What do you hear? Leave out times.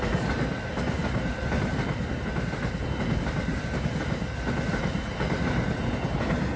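Container freight train wagons passing close at speed: a steady rumble of wheels on the rails with a few sharp clacks.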